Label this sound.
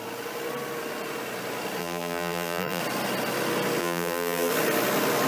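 tractor engine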